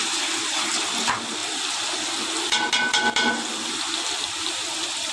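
Meat-and-onion masala frying in an aluminium pot, a steady sizzle, as chopped bitter gourd is tipped in. About three seconds in, a short metallic clinking and scraping against the pot.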